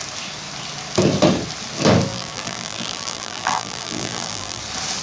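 A spatula stirring chana dal and bottle gourd cooked soft in a pot, over a steady sizzle. It knocks and scrapes against the pot four times, the loudest a little past one and a half seconds in.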